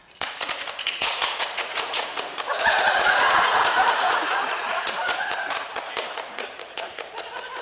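A small group of people clapping in a theatre, distinct claps several a second, with cheering voices joining from about three seconds in.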